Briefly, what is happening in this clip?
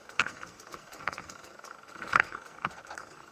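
Husaberg TE 300 two-stroke enduro motorcycle engine running over rough rocky ground, a steady drone broken by frequent knocks and rattles from the bumps.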